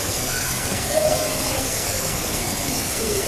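Steady background hiss, with a few faint short tones and a brief knock about a third of the way in.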